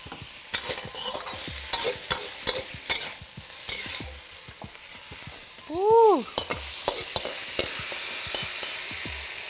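Beef and pepper stir-fry sizzling in a hot wok, with a metal wok spatula scraping and clinking against the wok in quick strokes during the first half.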